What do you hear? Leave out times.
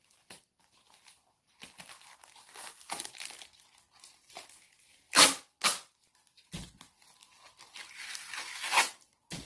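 A package being opened by hand.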